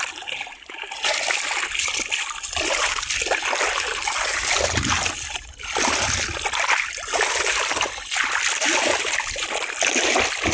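Shallow water splashing and sloshing as a bamboo polo fish trap is pushed down and worked into it, coming and going unevenly with brief lulls.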